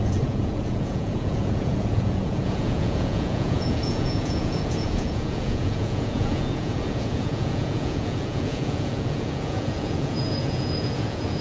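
Cabin ride noise of a 2007 NABI 60-BRT articulated bus with a Cummins Westport ISL G natural-gas engine under way: a steady rumble of engine and road noise. A thin high squeal sounds briefly about three and a half seconds in, and again for the last two seconds.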